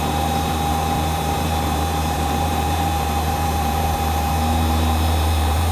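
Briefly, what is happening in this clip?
Treadmill DC motor spinning an end mill in an ER32 collet holder, running at a steady speed with a constant hum and a steady whine as it mills a flat on a brass nut. The motor is fed from a pulse-width-modulated speed controller.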